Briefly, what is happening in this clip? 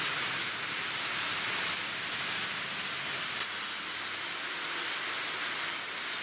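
Heavy monsoon rain pouring steadily onto a street, a dense, even hiss of falling water.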